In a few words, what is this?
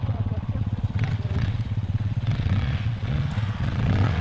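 motorcycle engine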